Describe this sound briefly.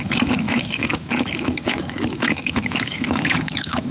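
Close-miked chewing of a mouthful of yukhoe, Korean raw beef tartare.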